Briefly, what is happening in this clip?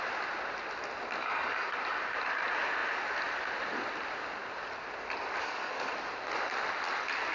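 Inline hockey play: sharp cracks of sticks striking the puck and the puck slamming into the rink boards, about a dozen at uneven intervals.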